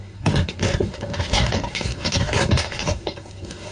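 Torn trading-card packaging being handled and crumpled: irregular crinkling and tearing rustles starting about half a second in.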